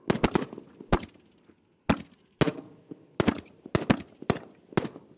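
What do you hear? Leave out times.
Double-break aerial artillery shells fired together from mortar tubes. A single sharp launch bang comes first.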